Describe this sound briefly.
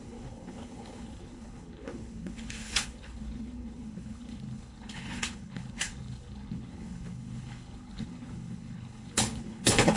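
Two Beyblade X spinning tops whirring steadily on the plastic stadium floor.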